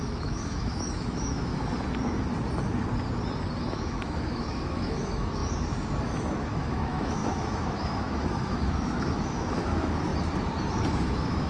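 Outdoor street ambience: a steady low hum of traffic with small birds chirping over and over above it.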